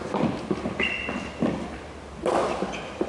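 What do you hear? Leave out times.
Badminton rally on a wooden hall floor.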